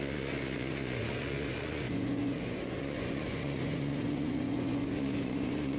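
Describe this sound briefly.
Dual-sport motorcycle engine running under way.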